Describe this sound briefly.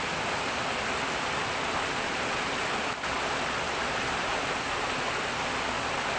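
Water spilling in a steady, even rush into a stone-lined pool, churning white where it enters.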